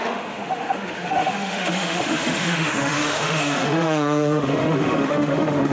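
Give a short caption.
Hyundai i20 R5 rally car, its 1.6-litre turbocharged four-cylinder engine, approaching at speed and growing louder.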